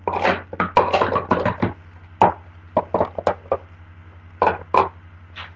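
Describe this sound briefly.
Plastic sport-stacking cups clacking as they are quickly stacked up into pyramids and swept back down.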